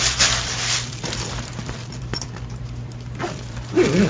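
Metallic pom-poms rustling and crinkling as they are pushed down into a fabric duffel bag, then more rustling near the end as the bag's zipper is pulled shut.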